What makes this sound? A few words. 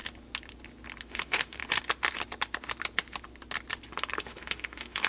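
plastic bag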